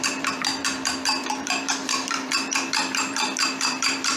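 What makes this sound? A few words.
spoon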